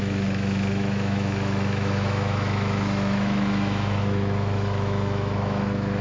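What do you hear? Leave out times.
Walk-behind petrol rotary lawn mower running steadily as it is pushed through grass, its engine note holding even.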